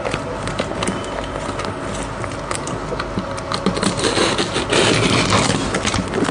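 Plastic parcel wrapping crinkling and crackling as fingers handle it and tear it open, with scattered sharp clicks. It is busiest and loudest from about three and a half to five and a half seconds in.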